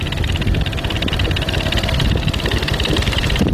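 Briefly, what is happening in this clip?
Motorcycle engine running, heard from on the bike as it rides a rough dirt track.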